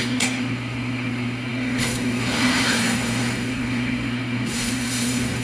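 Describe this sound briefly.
Steady low electrical hum.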